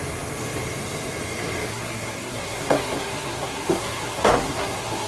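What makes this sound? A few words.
rivet gun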